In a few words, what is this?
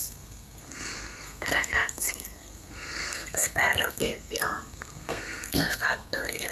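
hand rubbing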